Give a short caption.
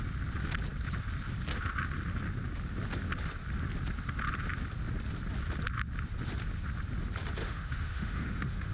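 Strong wind buffeting the microphone in a steady heavy rumble, over the hiss and irregular splashes of spray from an F16 Viper catamaran's hulls cutting through choppy water at speed.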